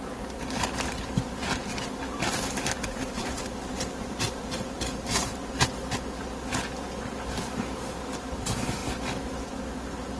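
Honeybees buzzing around an open hive in a steady hum, with plastic film crinkling in short bursts as it is pressed down over the frames.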